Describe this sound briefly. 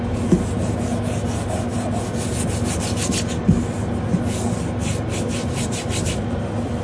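A pad rubbed back and forth over a metal nail-stamping plate in quick strokes, wiping off stamping polish.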